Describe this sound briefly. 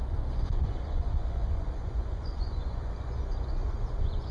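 Open-air ambience: a steady low rumble.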